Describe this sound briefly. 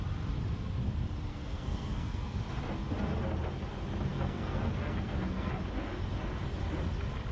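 Diesel engine of a Volvo EWR150E wheeled excavator running steadily under working load, with a faint steady whine over the low drone.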